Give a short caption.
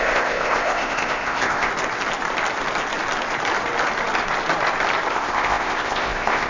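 A large audience applauding, with dense, steady clapping.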